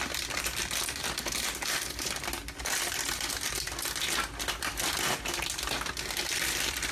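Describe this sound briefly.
Nuts and dried fruit poured from plastic packets into a clear plastic jar: rapid clattering of pieces falling into the jar, with crinkling of the packets.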